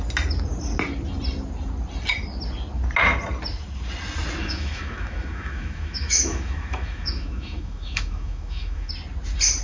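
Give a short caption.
Young zebra finch chick giving short, faint chirps scattered through, with light taps and clicks.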